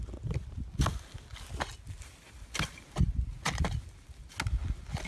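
Three sharp knocks, spaced about one and a half to two seconds apart, with softer low thuds in between.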